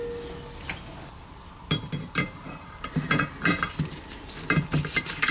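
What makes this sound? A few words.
valve spring compressor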